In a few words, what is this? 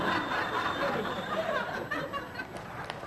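audience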